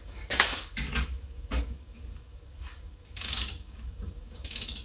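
Ratchet head of a click-type torque wrench clicking in about six short bursts while screws on a Ford 7.3L Godzilla VCT phaser are tightened to about 16 newton metres.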